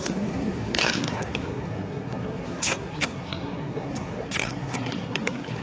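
Close handling noise from a gloved hand working a retractable dog leash near the microphone: a scattered series of sharp clicks and a few short rustles, over a steady low city hum.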